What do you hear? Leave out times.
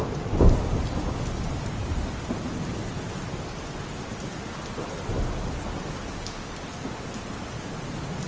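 Steady heavy rain with thunder.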